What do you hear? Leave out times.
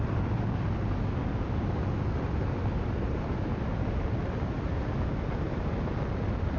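Road traffic going by over a steady wash of noise.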